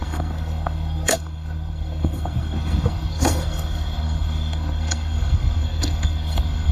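A few sharp plastic clicks and knocks as a Starlink dish's mast is worked loose from its black plastic tripod mount, the loudest about a second in, over a steady low rumble.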